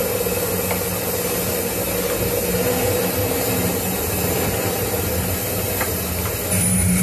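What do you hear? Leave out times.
O gauge model steam train pulling out of the station.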